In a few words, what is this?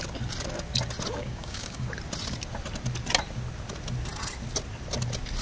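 taps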